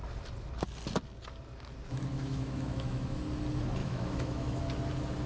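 A few sharp clacks of skis and poles on packed snow. From about two seconds in, the steady mechanical hum of a chairlift running takes over, louder and even.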